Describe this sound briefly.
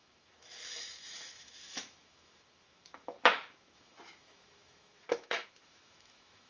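A wheeled glass cutter scoring a pane of glass along a metal square.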